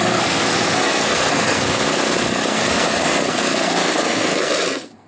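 Sewing machine running fast while stitching machine embroidery into fabric, then stopping abruptly about four and a half seconds in.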